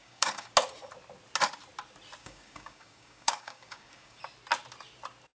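Sealed retail packaging of a DDR4 RAM stick being picked and pried at to break its seal, giving a series of sharp plastic clicks and crackles, the loudest about a second in. The sound cuts off abruptly about five and a half seconds in.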